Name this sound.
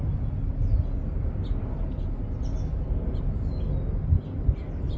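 bird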